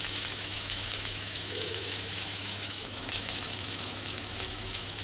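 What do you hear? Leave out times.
Masala-coated sardines frying in oil on a flat tawa.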